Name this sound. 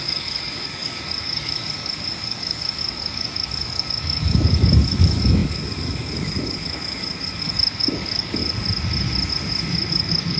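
thunder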